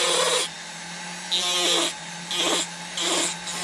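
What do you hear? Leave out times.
Rotary carving tool with a burr grinding wood in about a dozen short passes. A steady motor hum runs underneath, and each time the bit bites, a loud, harsh grinding comes in and the tool's whine drops slightly in pitch.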